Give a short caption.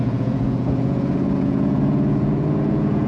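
A 1973 Plymouth 'Cuda's engine and exhaust, heard from inside the cabin while driving.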